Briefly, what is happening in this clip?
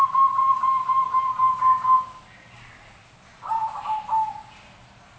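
Zebra dove (perkutut) cooing.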